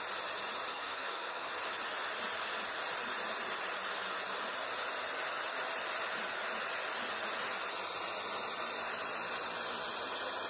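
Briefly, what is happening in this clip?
X-Carve desktop CNC router's spindle running at high speed as a 1/8-inch bit mills 2 mm aluminium sheet, a steady high hiss.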